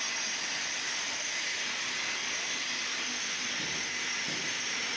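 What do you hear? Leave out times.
Steady rushing hiss of running machinery, with a faint hum underneath.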